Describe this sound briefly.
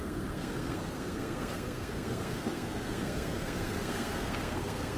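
Ocean surf breaking and washing up the beach in a steady rush.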